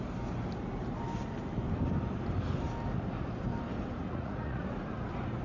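Wind buffeting the microphone: a steady low rumble with small gusts, over faint harbour noise.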